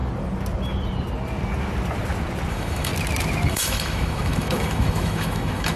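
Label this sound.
air rifle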